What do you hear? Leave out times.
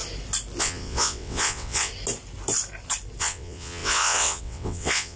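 Hand kneading and mixing a mayonnaise-dressed filling of grated cheese, egg and crab sticks in an enamel bowl.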